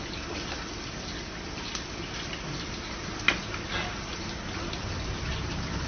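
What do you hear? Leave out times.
Tap water running in a steady stream onto a plastic cutting board and the squid being rinsed under it. A few short knocks and clicks sound over it.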